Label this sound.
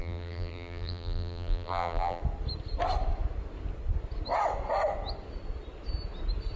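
dog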